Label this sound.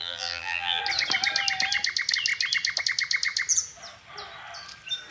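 birds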